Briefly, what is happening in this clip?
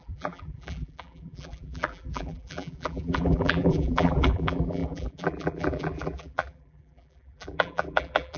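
Chef's knife chopping bell peppers on a wooden cutting board.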